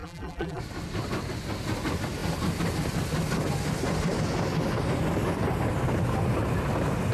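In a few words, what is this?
steam train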